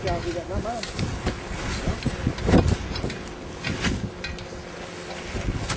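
Indistinct voices talking in the background, with scattered clicks and a louder knock about halfway through.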